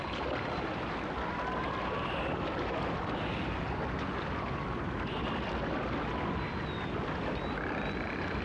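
Steady wind noise on the microphone by a choppy lake, with the rush of small waves along the shore.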